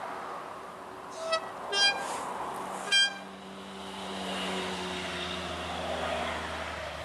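A diesel train sounds its horn in three short toots in quick succession. Its engine drone then grows louder as it approaches and eases slightly near the end.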